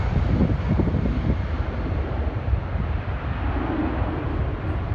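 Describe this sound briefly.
Airbus A320-214 jet engines at takeoff thrust: a steady roar with a faint high whine slowly falling in pitch.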